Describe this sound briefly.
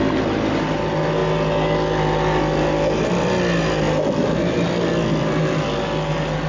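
Small outboard motor running steadily, its propeller wash churning the water to blow sand out from around a grounded yacht's hull.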